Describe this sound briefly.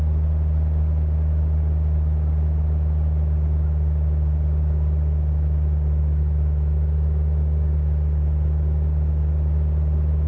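A passenger boat's engine running steadily at cruising speed, a constant loud drone, with water rushing past the hull.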